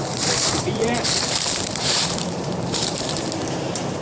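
Irregular bursts of rustling, crinkling noise, loudest in the first half, with a few faint voice-like sounds in between.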